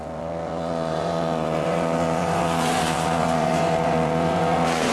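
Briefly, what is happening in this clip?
GX Commercial Big Bear BBC72 wood chipper with its V-twin engine running at a steady speed while it chips hard oak limbs.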